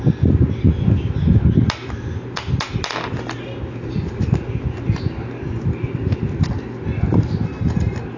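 Irregular sharp clicks and knocks of a small hard object tapped and set down on ceramic floor tiles, with low rustling handling noise in between.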